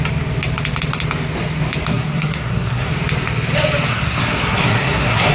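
Burning charcoal in a metal grill crackling, with irregular sharp pops, mostly in the first half, over a steady low hum. A soft hiss rises near the end.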